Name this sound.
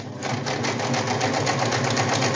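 sewing machine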